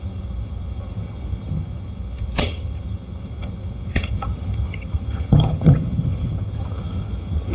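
Hand work on a rubber fuel line at a carburetor: a sharp click about two and a half seconds in, a smaller one a second and a half later, then a short stretch of rustling and knocking as the line is handled and fitted.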